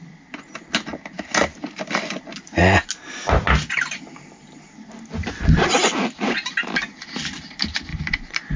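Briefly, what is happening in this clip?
Hand-work on a workbench: scattered clicks, taps and light rattles of plastic and small metal parts as a wheel is fitted back onto an RC truck's front hub, with a few brief louder knocks.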